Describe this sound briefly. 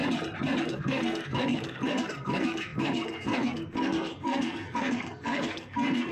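Old 30 hp stationary diesel oil engine running.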